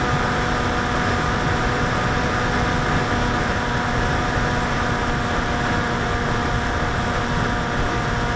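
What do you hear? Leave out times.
Electric motor and propeller of a 900 mm Popwing foam flying wing running at steady throttle, heard through the onboard camera. It makes a steady whine whose pitch sinks very slightly, over a constant rush of wind.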